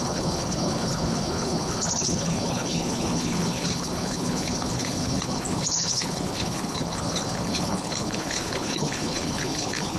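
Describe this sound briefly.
Crickets trilling steadily on one high pitch.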